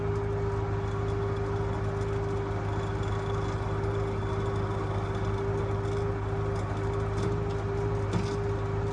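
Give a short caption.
Skid steer engine running at a steady speed with a constant hum, driving a small hydraulic winch that is pulling in a log.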